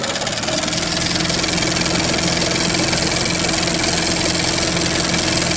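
A steady, engine-like humming drone with a fast, even buzzing pulse, its pitch rising briefly at the start.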